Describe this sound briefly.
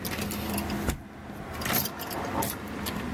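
Keys jangling and a key working a door's deadbolt lock and lever handle, with many sharp metallic clicks, over a steady low hum.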